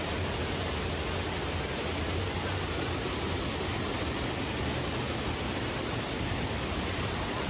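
Waterfall: the steady, loud rush of falling water, even throughout.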